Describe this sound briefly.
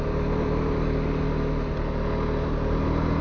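BMW G310GS's single-cylinder engine running at a steady cruise on a gravel track.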